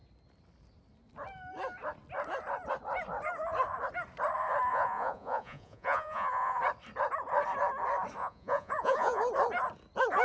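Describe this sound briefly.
Several dogs barking rapidly and without letup.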